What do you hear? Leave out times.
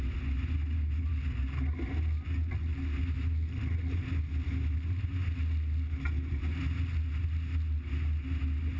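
Steady low drone of a running engine, unchanging in level throughout.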